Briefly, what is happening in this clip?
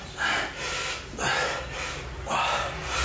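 A man breathing hard and rhythmically while doing straight-legged inverted rows under a table.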